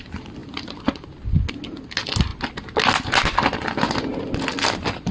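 Clear plastic sleeve crinkling and rustling in irregular snatches as it is handled and art cards are slid out of it, loudest about three seconds in.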